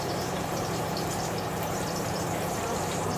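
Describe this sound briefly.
Steady sizzle of a just-cooked ribeye steak and onions in their juices in a foil-lined pan, with faint scattered crackles over a low hum.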